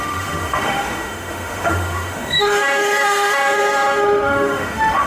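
Train horn sounding one steady blast of about two seconds, starting about halfway through, over the low rumble of a passenger coach rolling along the rails.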